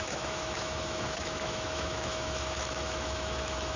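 Plastic bag of water-softener salt pellets being opened by hand: two sharp crackles, about a third of a second and one and a half seconds in, and a few lighter ticks, over a steady machine hum with a constant tone.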